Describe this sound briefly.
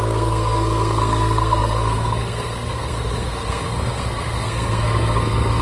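JCB 3DX backhoe loader's diesel engine running steadily, rising and falling in level as the machine works, with a high whine coming and going.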